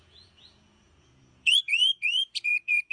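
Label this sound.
thrush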